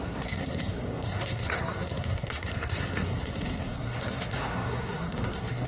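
Metal clips and carabiners on resistance-band handles and foot straps clinking as the straps are handled and fitted around the feet: a scattering of small, light clicks.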